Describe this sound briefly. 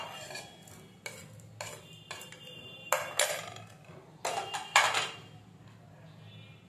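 A steel spoon scraping and tapping against a plastic plate and a glass bowl as chopped onion is pushed off the plate, making a series of clinks and scrapes.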